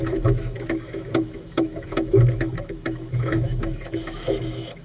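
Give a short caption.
Choppy river water slapping against the side of a small boat, an uneven wash broken by frequent irregular knocks and clicks.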